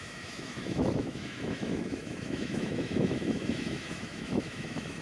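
Soviet L-class 2-10-0 steam locomotive with steam hissing steadily under a thin high whine, broken by irregular louder gusts of steam noise.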